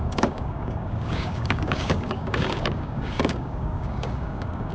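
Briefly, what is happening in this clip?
Irregular clicks and knocks of handling on a plastic pedal fishing kayak.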